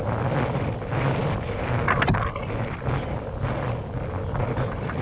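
Wind buffeting the microphone, a steady low rumble, with one brief knock a little over two seconds in.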